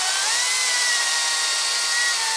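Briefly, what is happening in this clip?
Makita DUC353 36-volt cordless brushless chainsaw cutting through a log of about 220 mm: a steady high electric whine over the hiss of the chain in the wood.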